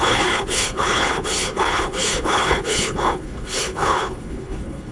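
A person blowing on a lifted bite of hot ramyeon noodles to cool them, in about eight short breathy puffs, roughly two a second, stopping about four seconds in.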